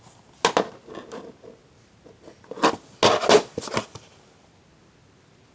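A plastic DVD case handled and turned over in the hand: a few sharp clicks and rubs just under a second in, then a louder cluster of clicks and scrapes around three to four seconds in.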